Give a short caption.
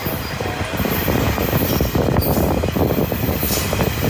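A train rolling past on the rails, its wheels rumbling steadily.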